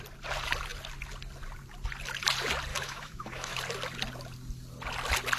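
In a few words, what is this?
water splashing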